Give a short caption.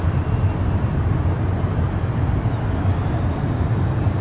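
Wind blowing over the microphone on a cruise ship's open top deck, with a steady low rumble underneath.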